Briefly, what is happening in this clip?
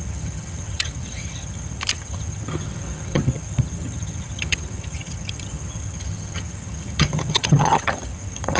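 Plastic lure bags and a plastic tackle box being handled: a few sharp clicks.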